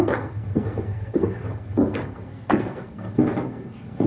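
Footsteps going down a flight of stairs, about one step every two-thirds of a second, over a steady low hum.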